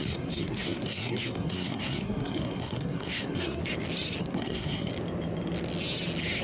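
Fishing reel being cranked to wind in line, its gears making a quick, uneven run of clicks over a steady low background noise.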